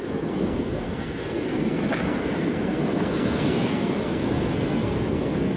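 Ocean surf breaking and washing up the beach in the shallows, a steady rushing that swells over the first two seconds.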